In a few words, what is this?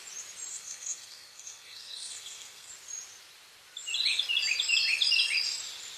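songbird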